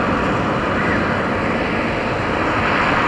Sound effects > Vehicles
Car drives past. Crows in the background.
automobile, car, crows, drive, engine, vehicle